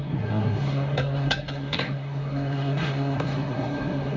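A few sharp metallic clinks and clanks of steel pieces being handled and pulled into place for tack welding, mostly between one and two seconds in, over a steady low hum.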